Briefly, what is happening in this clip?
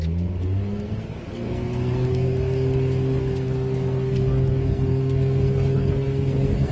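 Motorboat engine throttling up.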